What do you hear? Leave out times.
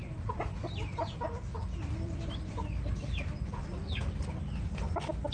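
Free-ranging chickens calling: a chick peeping in short high chirps scattered throughout, with lower hen clucks mixed in and a few louder calls later on, over a steady low background rumble.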